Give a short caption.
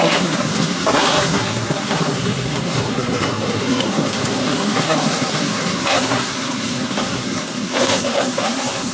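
Mazda Miata's four-cylinder engine running through an autocross run on a wet course, heard from inside the cabin.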